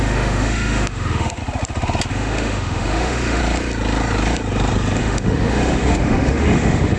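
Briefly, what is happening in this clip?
Dirt bike engine running at low speed on a rough trail, with frequent short knocks and rattles over the bumps.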